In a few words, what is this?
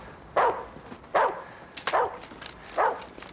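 dog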